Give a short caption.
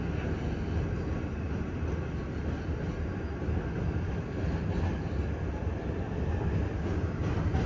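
R142 subway train running along the track, heard from inside the car: a steady rumble of wheels on the rails.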